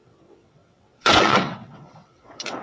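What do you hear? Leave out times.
Zigana Sport 9mm pistol, a Pakistani-made copy, fired in single shots.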